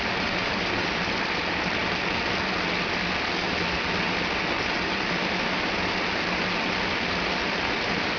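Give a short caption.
Heavy thunderstorm rain pouring down as a loud, steady hiss.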